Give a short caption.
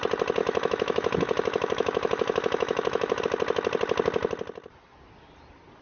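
Passenger train coaches passing close by at speed, their wheels making a loud, fast, even rattle on the rails.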